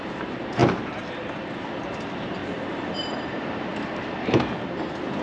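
Steady city street noise, with two sharp knocks about three and a half seconds apart and a short high ring between them.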